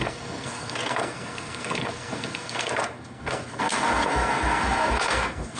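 HP Envy 6155e inkjet printer's mechanism working as it prints the printhead alignment page: a series of short whirring strokes, then a louder steady motor run from about three and a half seconds in for about a second and a half.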